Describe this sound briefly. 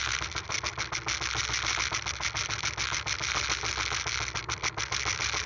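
Small wooden fishing boat's engine running steadily with a fast, even chatter.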